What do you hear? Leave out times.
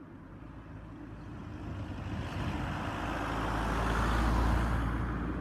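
A car driving past.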